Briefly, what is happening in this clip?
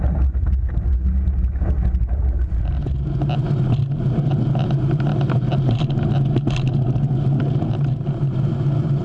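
Wind buffeting the microphone and water rushing and spraying along the hulls of a Hobie 20 racing catamaran sailing fast.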